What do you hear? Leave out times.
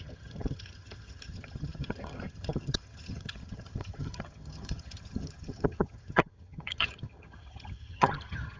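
Muffled underwater rumble of water moving past the diver and camera, with scattered small clicks.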